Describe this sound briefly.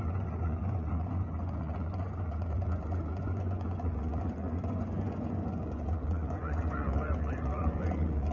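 Chevrolet Camaro's engine idling with a loud, steady low rumble as the car rolls slowly through the burnout box at a drag strip.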